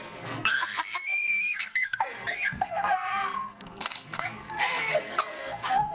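Girls laughing and giggling hard, with high squeals; one held, high-pitched squeal about one and a half seconds in.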